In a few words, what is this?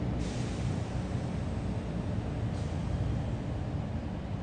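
road traffic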